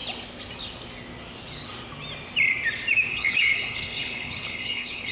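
Small birds chirping in the background: a rapid run of short, high, arching chirps that grows busier about halfway through, over a faint steady hum.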